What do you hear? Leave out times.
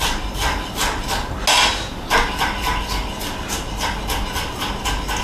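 Large kitchen knife finely dicing fresh ginger on a chopping board.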